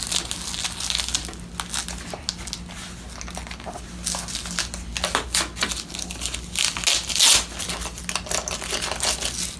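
Hook-and-loop (Velcro) straps on a Boston back brace being pulled, adjusted and pressed down, giving short rasping rips scattered through, the loudest a few about seven seconds in.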